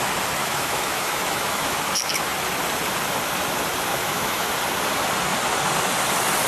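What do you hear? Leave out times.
Steady rushing noise.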